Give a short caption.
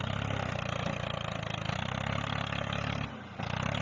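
Tractor engine running steadily.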